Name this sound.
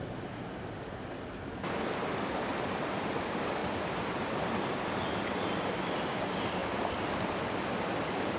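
river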